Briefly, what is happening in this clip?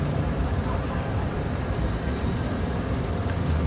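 Steady outdoor rumble, uneven and deep like wind buffeting the microphone, under a faint murmur of a crowd of people.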